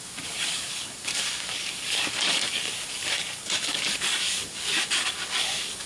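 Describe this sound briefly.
A hand-held pad rubbing and wiping over primed car body sheet metal in an engine bay.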